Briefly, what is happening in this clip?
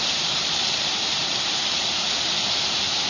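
Waterfall rushing, a steady unbroken hiss of falling water.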